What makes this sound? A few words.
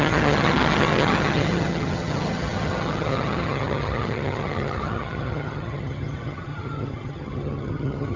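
roller coaster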